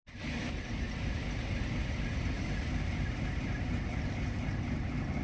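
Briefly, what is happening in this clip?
Volvo B11 coach's diesel engine running at idle, a steady rumble.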